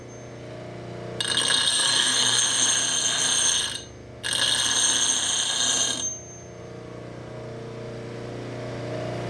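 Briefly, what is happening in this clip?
Bench grinder with a 100-grit aluminum oxide wheel running, with a steady motor hum.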